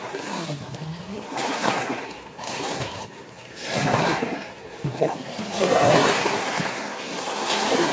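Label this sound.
sea waves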